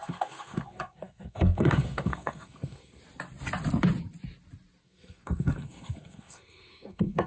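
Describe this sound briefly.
Handling noise from a homemade suitcase drum: irregular knocks, clicks and rustling as the suitcase and its wooden beater mechanism are moved and turned. A few louder thumps stand out.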